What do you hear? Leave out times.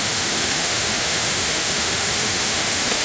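Torrential rain mixed with small hail pouring down onto a lawn and backyard, a steady, even hiss.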